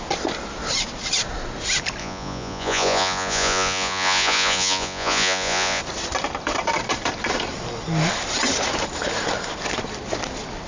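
Fishing tackle being handled at the water's edge: a run of irregular clicks, scrapes and rustles, with a little splashing.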